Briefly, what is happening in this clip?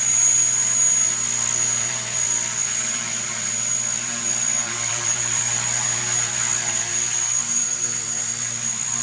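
Radio-controlled helicopter hovering low: a steady high-pitched whine over the low hum of the rotor blades.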